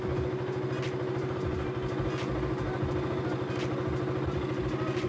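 KTM Duke 200's single-cylinder four-stroke engine idling steadily, left running to recharge a battery that had gone low. Sharp ticks come over it roughly every second and a half.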